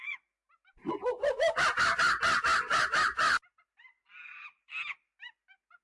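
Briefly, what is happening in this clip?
Primate calls.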